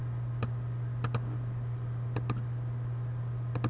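Computer mouse button clicking: a single click, then three quick double-clicks, over a low steady hum.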